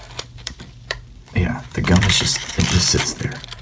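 Waxed-paper wrapper of a 1990 Topps football card pack crinkling, with light clicks of the card stack being handled as it is slid out, and a few seconds of indistinct mumbled speech in the middle.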